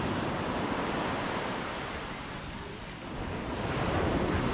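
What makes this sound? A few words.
ocean waves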